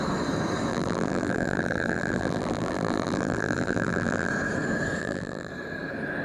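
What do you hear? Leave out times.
Handheld gas torch lighting lump charcoal.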